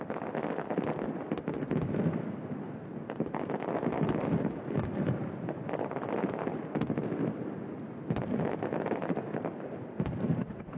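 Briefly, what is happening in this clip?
Starmine fireworks barrage heard from about 650 m away: a dense, continuous stream of shell bursts, booms and crackle with rolling echoes. It swells in waves with brief lulls.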